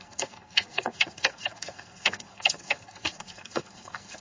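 Hands kneading stiff, sticky marzipan dough mixed with raisins and nuts in a stainless steel bowl. It gives irregular sticky smacks and clicks, about four or five a second, with light knocks against the bowl.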